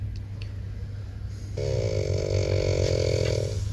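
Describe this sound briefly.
A sleeping person snoring.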